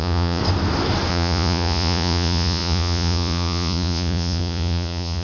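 Steady low rumble of vehicle or traffic noise, starting abruptly just after the recording begins.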